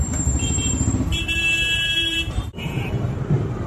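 A vehicle horn sounds one steady blast of about a second, over street traffic rumble, with a thin high steady tone in the first second before it.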